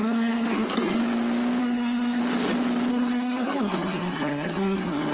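Caterham race car engine running hard. Its steady pitch creeps up, then drops sharply about three seconds in, as at a gear change, and holds steady at the lower pitch.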